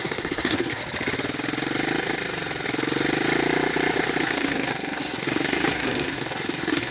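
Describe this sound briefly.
1985 Honda ATC 250SX three-wheeler's single-cylinder four-stroke engine running, its revs rising and falling several times.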